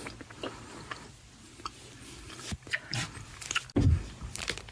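Close-up chewing of a gummy fruit snack, faint at first, with a few mouth clicks and a low thump about three and a half seconds in. Near the end comes a quick run of crackling, like a plastic snack pouch being handled.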